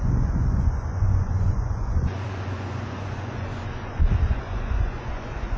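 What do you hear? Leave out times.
Outdoor ambience with wind rumbling on the microphone.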